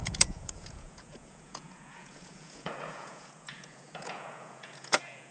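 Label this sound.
shotgun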